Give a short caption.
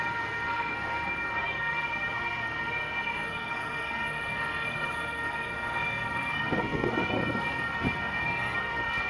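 An approaching Union Pacific diesel freight train sounding its locomotive horn in three blasts, a short one between two longer ones.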